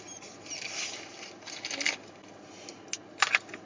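Rustling and light clicks of small objects being handled, with a quick cluster of sharp clicks about three and a half seconds in, the loudest part.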